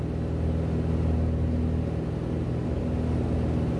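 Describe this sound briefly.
Light aircraft's engine and propeller heard from inside the cabin during a takeoff from grass.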